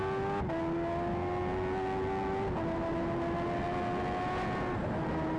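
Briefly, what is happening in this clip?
Kawasaki Ninja H2R's supercharged inline-four engine under hard acceleration.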